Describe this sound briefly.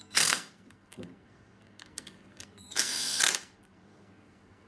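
Cordless power driver running transmission case bolts down in short bursts.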